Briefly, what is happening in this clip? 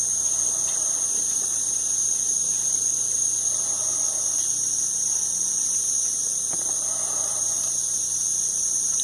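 Rainforest insect chorus.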